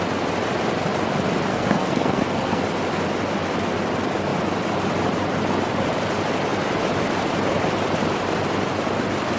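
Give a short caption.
Lockheed P-38F Lightning's two liquid-cooled Allison V-1710 V-12 engines running steadily during a ground run.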